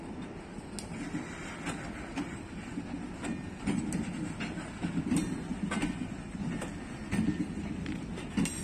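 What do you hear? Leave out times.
Diesel switcher locomotive hauling a cut of freight cars slowly past.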